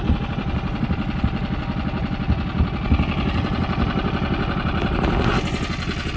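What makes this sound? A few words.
boat engine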